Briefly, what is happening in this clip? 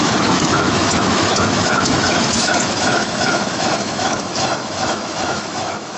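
ChME3 diesel shunting locomotive passing close at low speed, its six-cylinder diesel engine running with a steady rhythmic beat.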